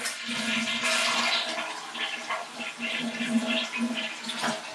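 Toilet flushing: a rush of water that surges about a second in and carries on with a steady hum under it.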